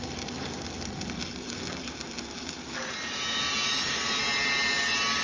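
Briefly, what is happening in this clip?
Electric arc welding of a steel tractor wheel rim's centre disc to the rim.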